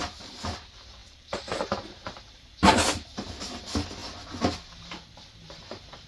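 Cardboard granola bar boxes being handled and lifted out of a cardboard shipping carton: scattered short rustles and scrapes of cardboard, the loudest a little past two and a half seconds in.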